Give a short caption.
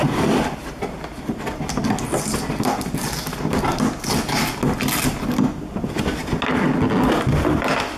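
Clear plastic blister packaging being handled and pulled at by hand: irregular crackling and clicking.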